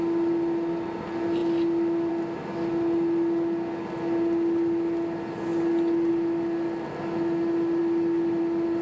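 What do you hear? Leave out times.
Cabin noise of an Airbus A320 taxiing after landing.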